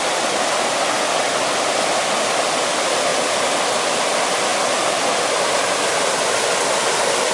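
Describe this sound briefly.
Shallow rocky stream flowing over stones and small riffles: a steady rush of running water.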